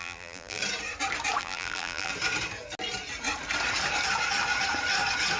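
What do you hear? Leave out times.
A utensil stirring a white sauce as it comes up to the boil in a pan on the hob, with repeated scraping and clinking against the pan.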